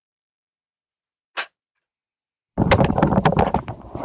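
A single sharp click, then about three seconds in a very loud burst of rapid crackling snaps lasting over a second: a dead short arcing at the mains output of a 2000 W 230 V voltage regulator feeding a PCB preheater, the short that trips the fuses.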